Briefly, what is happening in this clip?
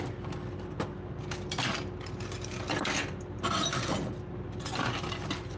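Plastic blaster parts and small metal hand tools clicking and clattering in irregular knocks as they are picked up and set down on a workbench, over the steady hum of a running fan.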